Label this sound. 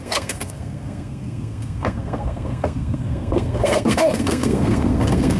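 plastic container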